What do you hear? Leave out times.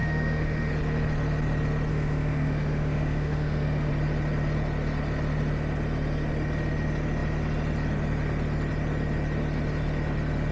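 ATV engine idling.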